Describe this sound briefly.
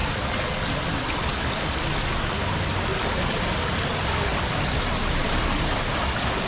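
Tiered fountain's water splashing and trickling steadily into its basin.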